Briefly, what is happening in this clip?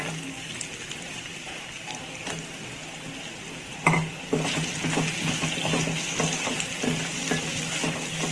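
Crab pieces sizzling in hot oil in a frying pan while being stirred.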